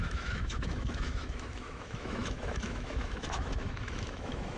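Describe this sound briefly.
Mountain bike ridden fast down a rough trail: wind buffeting the microphone over frequent sharp clicks and knocks from the bike rattling over the ground.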